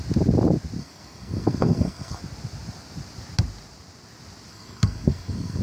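Irregular gusts of wind noise on the microphone mixed with handling rustle, broken by a sharp knock about three and a half seconds in and another about five seconds in.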